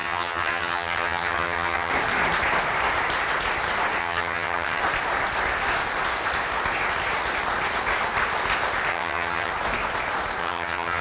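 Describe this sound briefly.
Audience applauding.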